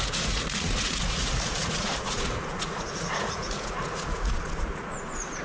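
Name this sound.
rustling grass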